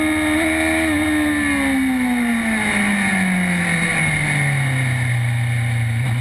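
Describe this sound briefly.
Sport motorcycle engine at speed, heard from on the bike.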